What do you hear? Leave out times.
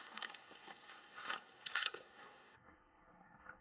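A hatchet chopping a piece of firewood into kindling on a wooden stump.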